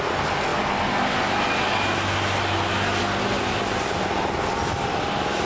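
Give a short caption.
Airbus A350 Rolls-Royce Trent XWB jet engines.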